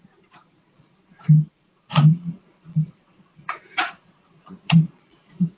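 Computer mouse clicks: several short, sharp clicks at irregular intervals.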